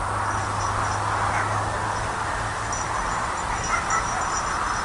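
Riverbank outdoor ambience: a steady low hum and a noisy background, with faint high-pitched chirps coming in short repeated runs.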